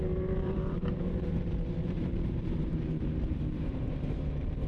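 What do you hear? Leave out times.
Suzuki sportbike's inline-four engine heard from the rider's seat at road speed, over rushing wind.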